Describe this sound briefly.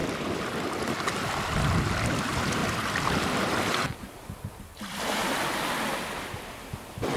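Small Baltic Sea waves lapping and washing over shoreline stones, swelling and ebbing.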